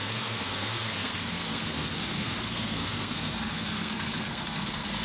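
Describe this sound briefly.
Carbureted 225 Slant Six engine of a 1981 Dodge D150 idling.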